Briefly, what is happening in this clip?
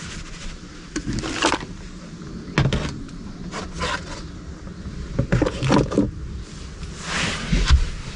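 Handling noise from lifting the hinged cushioned seat of a camper sofa and rummaging in the storage box beneath it: a series of irregular knocks, bumps and scrapes.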